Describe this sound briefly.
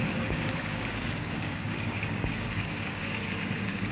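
Model train running on the layout track: a steady rolling noise of wheels on rail, with occasional light clicks.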